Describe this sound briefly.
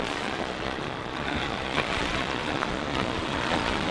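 Motorboat engine running with a steady hum and a slightly falling whine, over rushing water and wind on the microphone.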